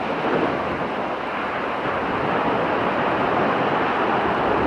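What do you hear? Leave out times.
Steady rushing wash of sea surf on a sandy shore, rising and easing gently, with some wind.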